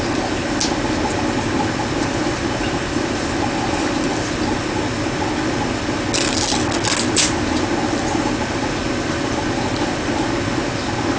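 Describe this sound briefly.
Brief rustles and crackles of adhesive tape being handled and pressed onto a gauze dressing.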